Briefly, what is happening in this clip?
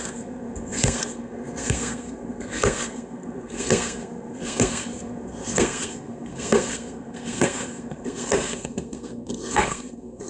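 Kitchen knife chopping a peeled cucumber on a cutting board.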